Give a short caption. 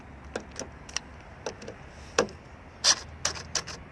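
Cordless drill/driver tightening the lid screws of a fuel filter housing.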